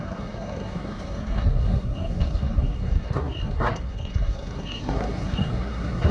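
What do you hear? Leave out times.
Forklift engine running, with scattered clanks and knocks.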